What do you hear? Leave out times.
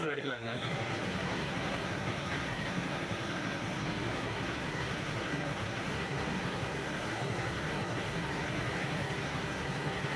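Aerosol spray can hissing in one long continuous spray onto a motorcycle's front sprocket and drive chain, cleaning off grime, over a steady low hum.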